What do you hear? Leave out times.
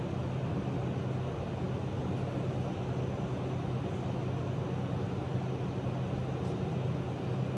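Steady low droning hum with an even hiss behind it, unchanging throughout: background noise of a room.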